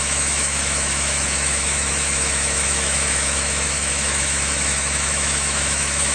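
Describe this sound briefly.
Sawmill engine running steadily while no cut is under way.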